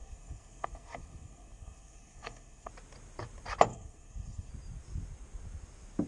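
Scattered light knocks and clicks as a metal sailboat spreader is handled and fitted at the mast, with one sharper knock a little past halfway.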